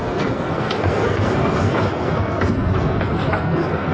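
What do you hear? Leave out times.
Narrow-gauge steam train running, its wheels clattering over the rail joints.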